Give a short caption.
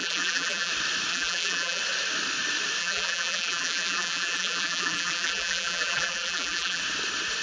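A steady hiss.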